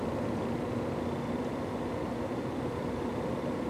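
Steady low background hum and hiss, unchanging throughout, with no distinct events: the room tone of the recording.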